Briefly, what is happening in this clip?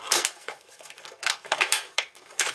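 Stiff plastic clamshell packaging crackling and clicking as it is handled and pried apart.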